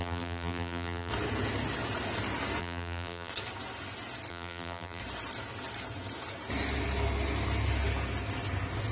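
Creamy gravy simmering and bubbling in a kadai over a steady low hum and hiss. From about three to six seconds in, scattered clicks and taps come as it is stirred with a silicone spatula.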